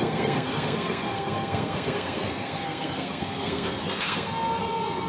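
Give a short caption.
Steady running noise of a passenger train coach at about 65 to 70 km/h: wheels on the rails and rushing air at the coach's doorway.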